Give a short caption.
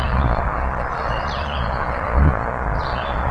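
Small songbirds chirping in short, scattered calls over a steady low background rush.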